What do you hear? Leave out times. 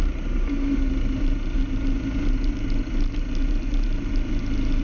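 Scooters riding through city traffic, heard from a camera mounted on a moving motorbike: a steady engine hum under heavy wind rumble on the microphone.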